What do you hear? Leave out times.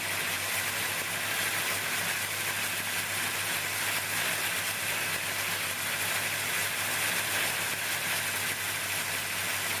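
632 cubic inch big-block V8 running on an engine dyno, idling steadily.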